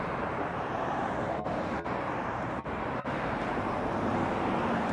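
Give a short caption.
Steady road traffic noise from cars passing on a street, slowly swelling.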